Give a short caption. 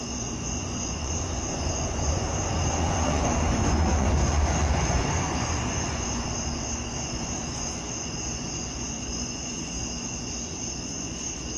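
Night insects chirping steadily, a pulsing trill at several high pitches.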